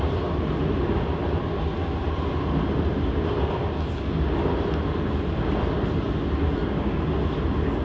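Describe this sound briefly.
Interior running noise of an SMRT C151 metro car fitted with permanent-magnet synchronous traction motors, travelling at a steady pace: an even low rumble of the car and wheels on the track.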